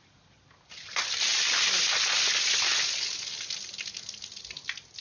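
A bucket of ice water poured over a person about a second in: a sudden gush of water splashing onto stone paving, fading over a few seconds into trickling and dripping.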